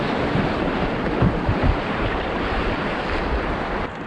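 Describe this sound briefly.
Rushing river rapids and waves splashing against the bow of a whitewater kayak, with wind buffeting the microphone in irregular low rumbles.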